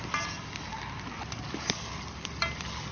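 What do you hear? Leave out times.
A green stick stirring chopped goat offal in a steel karahi, giving scattered sharp clicks and knocks against the pan over a light hiss.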